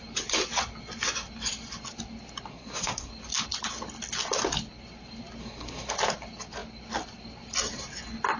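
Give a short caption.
Chopped onion and celery being added to a pot of boiling broth: about a dozen short, irregular splashes and clatters, some close together, over a faint steady hum.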